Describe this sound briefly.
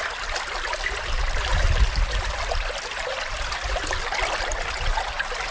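A small stream splashing and gurgling steadily over stones, with a few short low rumbles mixed in.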